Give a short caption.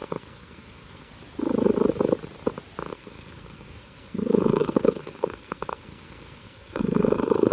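Calico cat purring close up while being petted.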